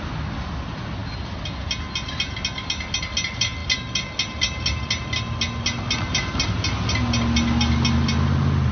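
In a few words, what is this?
freight train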